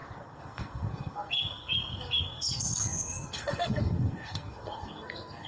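Small birds singing and chirping: a run of three short repeated notes about a second in, then higher notes and scattered chirps toward the end, over soft low bumps.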